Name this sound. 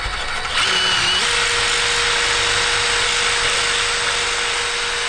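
cordless drill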